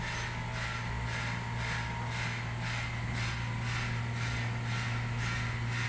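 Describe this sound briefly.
A motor running steadily with a low hum and a faint, quick, regular pulsing above it.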